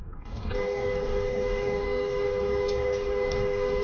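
A car's two-tone horn held down in one long, steady honk, starting just under a second in.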